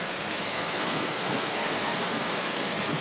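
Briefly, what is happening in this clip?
Cyclone wind rushing through trees in a steady roar that swells in gusts, with wind buffeting the microphone.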